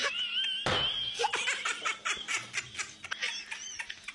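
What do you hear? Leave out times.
A person laughing in short, rapid bursts.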